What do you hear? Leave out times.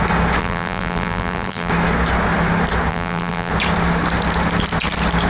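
Eating a seaweed-wrapped rice ball: quiet chewing and biting.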